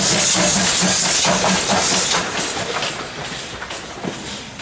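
Train wheels of slow-moving passenger coaches clicking rhythmically over rail joints and points, with a low rumble. The clatter fades steadily.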